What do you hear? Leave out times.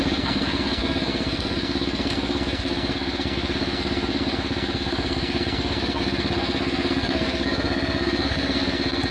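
Allen Roper RT13 garden tractor's engine running steadily as the tractor is driven through rough, overgrown ground.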